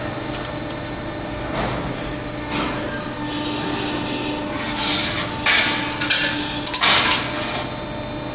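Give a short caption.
Press brake running with a steady hum while a sheet-metal part is slid and knocked against its dies and back gauge.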